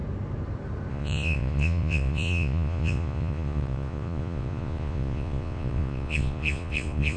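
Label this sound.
grackle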